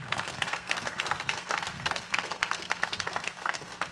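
Audience applauding: many hands clapping irregularly.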